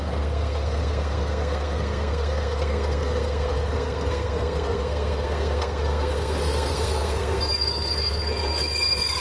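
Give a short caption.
Diesel-hauled passenger train moving through a station, with a steady low engine drone throughout.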